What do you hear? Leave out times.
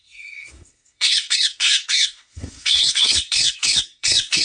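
Indian ringneck parrots squawking.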